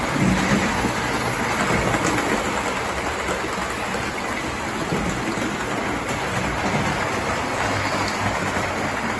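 Several Hornby OO-gauge model trains running on the layout's track, giving a steady rumbling hiss of wheels on rails and small electric motors.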